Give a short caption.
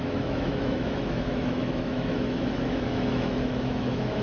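Steady, loud drone of running industrial machinery, with a low hum and a higher tone that fade in and out over a broad rushing noise.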